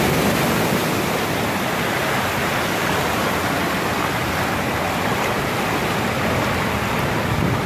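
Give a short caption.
Sea surf washing in over shoreline rocks, a steady rushing wash with wind buffeting the microphone.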